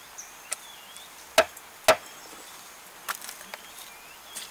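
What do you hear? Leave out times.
A cleaver chopping raw frogs into pieces on a wooden chopping block.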